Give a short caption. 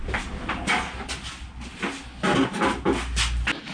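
Handling noise on a wooden workbench: PVC pipe and power cords being moved and set down, a string of irregular knocks, clatter and rustling.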